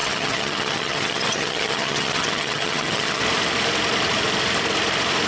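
A Toyota RAV4's 2.0-litre four-cylinder petrol engine idling steadily, warmed up, heard from underneath the car.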